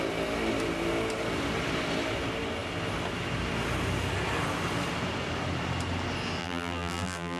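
Street traffic: a motor vehicle's engine running close by over general road noise, with a couple of sharp clicks about seven seconds in. The sound drops off sharply near the end.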